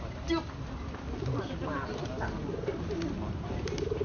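Pigeons cooing in short low calls, the clearest about half a second in, over a faint murmur of distant voices.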